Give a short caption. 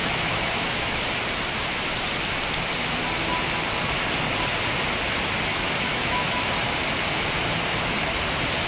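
Heavy rain falling in a steady hiss, splashing into puddles on a muddy farmyard.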